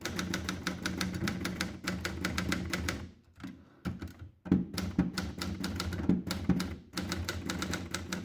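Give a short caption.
Scheidegger manual portable typewriter: a few clicks as a sheet of paper is fed in around the platen.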